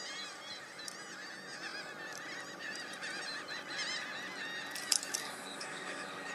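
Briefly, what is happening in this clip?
A dense, continuous chorus of many gulls and terns calling at a nesting colony.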